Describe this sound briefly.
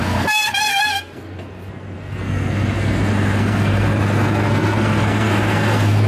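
Road traffic crossing a cable-stayed bridge.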